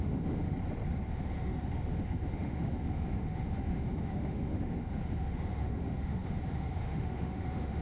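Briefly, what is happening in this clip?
Bajaj Pulsar NS160 single-cylinder motorcycle engine running at a steady speed during a ride, with wind rumbling on the microphone. The sound is steady and unbroken.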